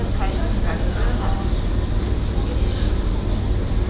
Lukang Longshan Temple, Lukang Township - Walking in the temple
Walking in the temple
Changhua County, Taiwan, 15 February